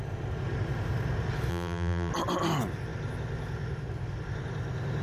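Semi truck's diesel engine and road noise heard from inside the cab while driving: a steady low rumble that grows a little louder toward the end, with a brief louder sound about two and a half seconds in.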